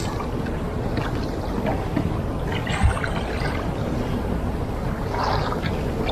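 Choppy sea water slapping and splashing against a kayak hull over a steady low rush, with a couple of knocks, the louder one about two and a half seconds in.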